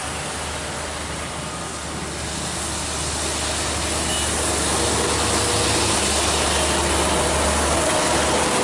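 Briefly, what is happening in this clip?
Large diesel bus engines running as buses pass, over steady traffic and tyre noise from a wet road; it grows louder in stretches as vehicles come by.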